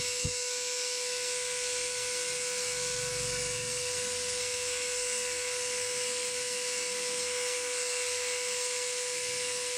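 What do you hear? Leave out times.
A small electric motor runs at high speed with a steady high whine.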